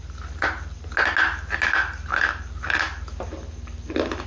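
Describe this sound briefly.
Close-miked bites and chewing of a hard, dry black bar.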